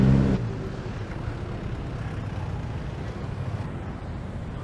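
Road traffic: a steady low engine drone from a nearby vehicle cuts off abruptly about half a second in, leaving a faint, even hum of passing traffic.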